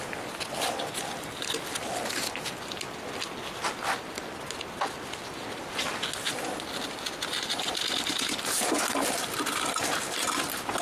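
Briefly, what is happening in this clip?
Scattered light clicks and taps of tools and small metal parts being handled during hand work on an electric motor.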